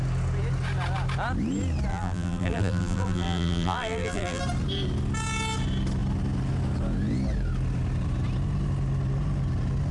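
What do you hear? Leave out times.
Motorcycle engine running steadily at low revs in slow, stop-start traffic. Vehicle horns toot several times.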